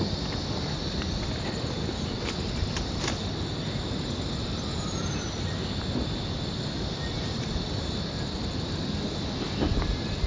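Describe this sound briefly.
Insects droning steadily in a continuous high-pitched chorus.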